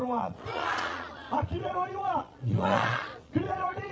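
A man shouting short calls through a microphone and loudspeaker, and a large crowd shouting back together, twice, about two seconds apart: call-and-response rally chanting.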